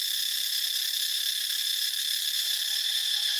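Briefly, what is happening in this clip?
Cicada calling: a loud, steady, shrill buzz that runs on without a break.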